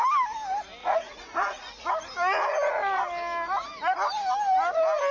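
Harnessed sled dogs yelping and whining, then one long wavering howl that falls in pitch over the second half: the excited noise of sled dogs held back at the start, eager to run.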